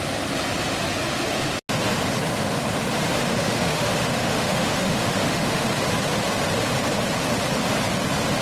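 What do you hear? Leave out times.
Waterfall.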